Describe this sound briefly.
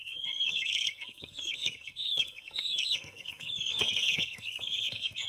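A brood of chicks peeping continuously, many short, high calls overlapping into a dense chorus.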